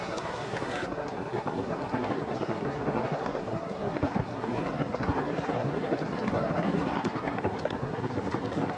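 Gusty wind buffeting the microphone, a rough, rushing noise that swells and dips throughout.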